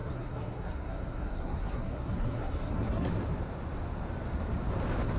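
Inside a moving city bus: steady engine and road rumble, heavy in the low end, growing louder toward the end.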